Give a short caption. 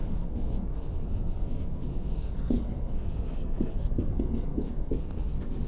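Handwriting on a classroom board: a steady run of short strokes over a low room hum.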